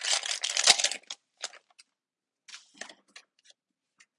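Foil wrapper of a Pokémon trading-card booster pack being torn open: a crinkly rip of about a second with one sharp snap near its end. Then come scattered soft crinkles and rustles as the pack and cards are handled.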